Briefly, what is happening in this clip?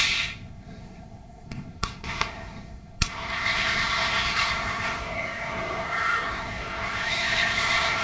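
Small electric gear motors of a toy remote-control excavator whining as they run.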